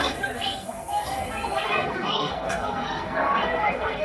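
Background chatter of many voices, children's among them, in a busy crowd.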